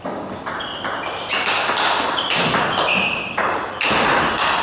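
Table tennis rally: the ball clicking sharply off the bats and bouncing on the table in quick alternation, two to three clicks a second, starting a moment in.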